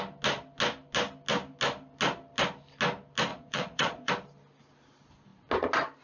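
Hammer driving a nail through a drilled hole in a wooden dowel: a steady run of about a dozen light strikes, roughly three a second, stopping a little before four and a half seconds in. Two more quick knocks follow about five and a half seconds in.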